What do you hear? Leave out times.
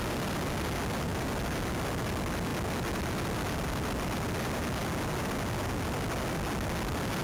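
Loud, steady wind rush and rolling road noise on the onboard camera of a battery-electric Greenpower race car running at speed on tarmac, with no engine note.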